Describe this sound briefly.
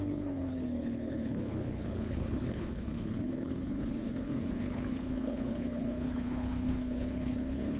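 Engine of a green Kawasaki KFX sport quad running steadily under throttle while being ridden, heard from the rider's seat.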